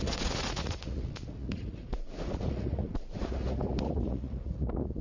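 A 16-shot consumer firework cake firing a barrage: a run of sharp, irregularly spaced bangs and pops as shots launch and break in the air.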